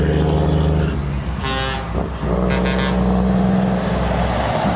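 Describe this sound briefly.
Heavy lorries driving past one after another on a wet road, among them an ERF and a Scania: a low diesel engine drone with tyres hissing on the wet tarmac, rising and falling with each pass.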